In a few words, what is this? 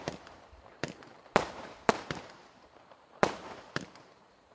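firework cake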